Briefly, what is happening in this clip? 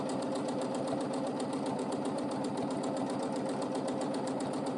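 Domestic sewing machine running steadily at speed while free-motion quilting, a fast, even run of stitches over a constant motor hum.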